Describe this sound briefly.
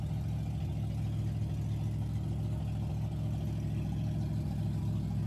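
An engine idling steadily, an even hum that does not change.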